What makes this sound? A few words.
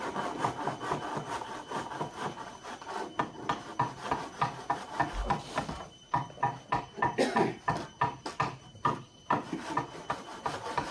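hand saw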